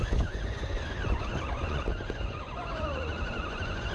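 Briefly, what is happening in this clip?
Wind rumbling on the microphone over the whine of an RC rock crawler's electric drive motor and gears.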